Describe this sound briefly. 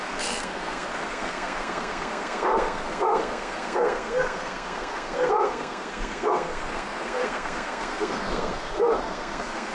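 A flowing mountain stream runs steadily over rocks.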